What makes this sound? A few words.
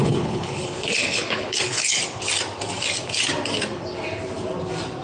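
trowel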